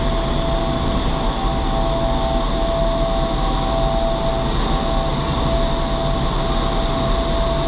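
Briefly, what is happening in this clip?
Indoor skydiving vertical wind tunnel running at flying speed: a loud, steady rush of air through the flight chamber, with several steady whining fan tones above it.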